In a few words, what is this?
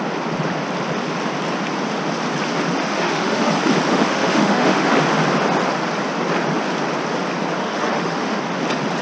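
river rapid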